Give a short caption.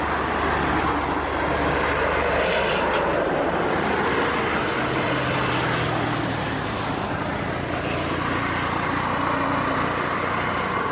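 Boeing 787-8 Dreamliner's Rolls-Royce Trent 1000 jet engines running steadily at low power as the airliner rolls slowly along the runway. It is a steady broad rush with a low hum underneath.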